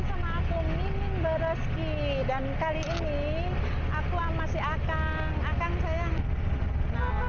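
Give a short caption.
Engine of an odong-odong, a small open-sided passenger vehicle, running steadily under passengers' voices.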